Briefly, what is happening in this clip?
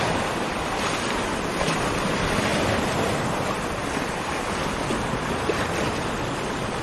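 Gentle surf.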